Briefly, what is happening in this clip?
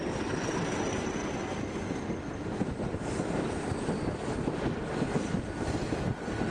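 Passenger train riding noise heard from aboard the car: a steady rumble and rattle of wheels on the rails.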